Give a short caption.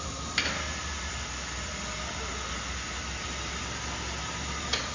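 Thermoforming machine running.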